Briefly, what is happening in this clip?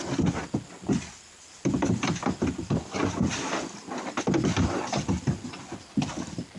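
Standard poodle puppy pawing and scrabbling at a hollow plastic step stool: clusters of knocks, thuds and scrapes, in three spells with short pauses between.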